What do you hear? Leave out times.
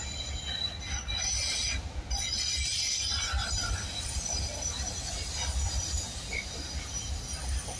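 Container wagons of a long freight train rolling past, their wheels squealing high-pitched on the rails over a low rumble.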